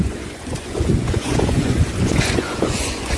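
Wind buffeting the microphone: an unsteady, gusting low rumble with a faint hiss above it.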